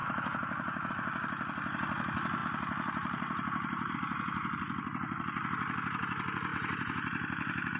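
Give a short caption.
Two-wheel walk-behind rice tractor's single-cylinder diesel engine running steadily under load as it tills the field, with a fast, even chug.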